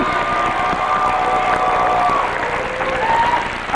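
Studio audience cheering and applauding, with long held shouts above the clapping that fade about halfway through.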